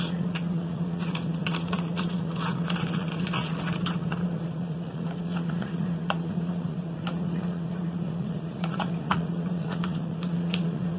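Scattered light clicks and rustling of small craft pieces being handled and glued onto a paper plate, over a steady low hum.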